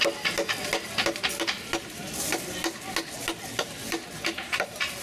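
Round wooden carver's mallet striking the handle of a carving gouge, cutting into a large block of wood: a steady run of sharp knocks, about three a second, with a short pause a little past two seconds in.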